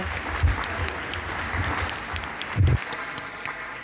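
Audience applauding, thinning out toward the end, with one brief low thump about three seconds in.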